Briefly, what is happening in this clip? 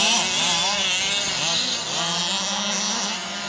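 Several 1/5-scale gas RC trucks' small two-stroke engines revving up and down together as they race on dirt, their pitches rising and falling against each other.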